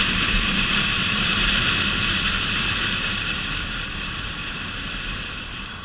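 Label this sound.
motorcycle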